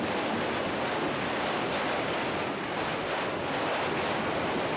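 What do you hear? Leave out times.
Steady rolling noise of a freight train's autorack cars passing close by, steel wheels running on the rails.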